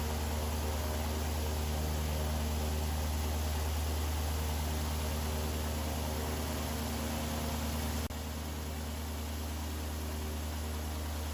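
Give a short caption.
Large 13-litre, 780-cubic-inch high-compression piston engine and propeller of a bush plane running on the ground.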